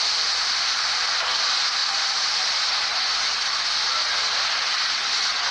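A steady, loud hiss with no clear voices in it, its level unchanging throughout.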